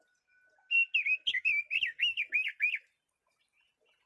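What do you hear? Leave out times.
Red-billed leiothrix singing.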